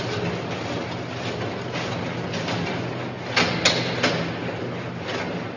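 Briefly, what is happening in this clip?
Automatic sugarcane peeling machine running, its motor humming steadily while a sugarcane stalk is fed through and the rind is scraped off.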